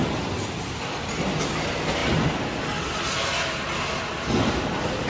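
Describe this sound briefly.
Steady machinery din of a metal-fabrication shop floor where welding goes on.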